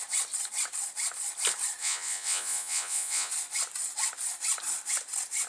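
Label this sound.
rasping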